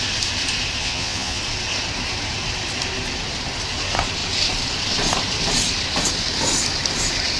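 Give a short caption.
Union Pacific coal train's hopper cars rolling past.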